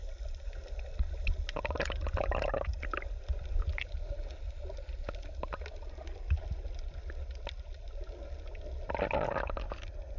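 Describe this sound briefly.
Sea water gurgling and sloshing around the microphone while snorkeling, over a steady low rumble, with a few louder splashes.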